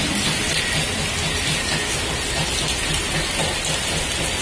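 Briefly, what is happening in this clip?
Heavy rain falling steadily: an even hiss with the close patter of drops.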